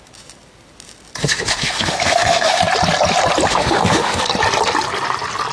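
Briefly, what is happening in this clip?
Water poured from a bottle into a metal canteen cup.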